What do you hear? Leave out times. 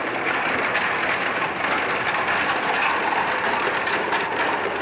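Horse-drawn covered wagon rolling on gravel: a steady, dense rattle and clatter of wheels and rig that goes on without a break.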